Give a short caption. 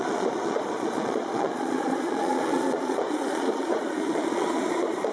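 Meitetsu red electric train passing through the station at speed without stopping. Its traction motors whine in several tones that slowly shift in pitch, over a run of clacks from the wheels crossing rail joints.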